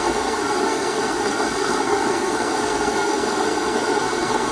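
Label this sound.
propane torch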